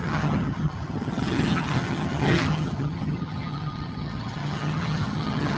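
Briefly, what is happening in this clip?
Airbus A320neo's CFM LEAP-1A turbofan engines running at taxi power as the airliner rolls along the runway, a steady jet rush that swells and fades several times.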